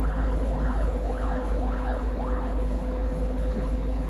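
ZiU-682V trolleybus heard from the cabin while running: a steady electrical hum under a whine that keeps rising and falling a couple of times a second.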